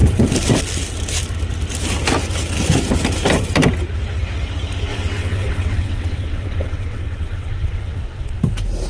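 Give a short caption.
Scattered knocks, bumps and clatters from handling cardboard boxes and rubbish in a dumpster, over a steady low hum.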